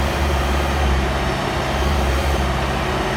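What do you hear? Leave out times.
Backhoe loader's diesel engine running steadily, its speed rising and falling as the backhoe arm digs and shifts soil.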